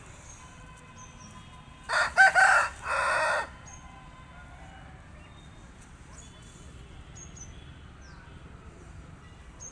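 A rooster crows once, about one and a half seconds in. The crow lasts about a second and a half: a few short notes, then a longer held one.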